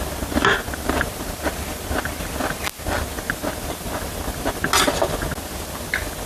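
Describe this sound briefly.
Close-up eating sounds: slurping and chewing instant noodles in broth, in irregular short bursts, with a few sharp clicks of a metal fork and spoon on a steel tray. A low steady hum runs underneath.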